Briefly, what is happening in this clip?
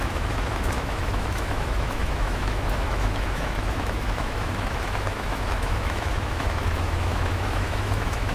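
Steady rain falling, an even hiss scattered with small drop ticks.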